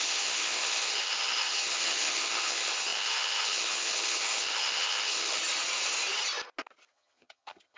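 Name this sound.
table saw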